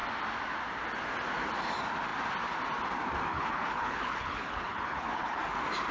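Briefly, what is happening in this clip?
Steady road traffic noise from cars driving along a busy multi-lane road, swelling as vehicles pass.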